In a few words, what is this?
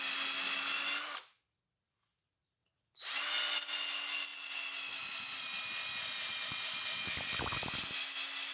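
power drill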